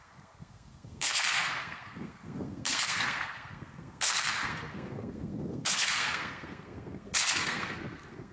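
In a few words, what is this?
rifle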